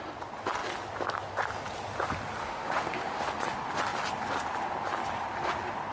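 Footsteps crunching on a gravel path scattered with fallen leaves, an uneven step about every half second to second.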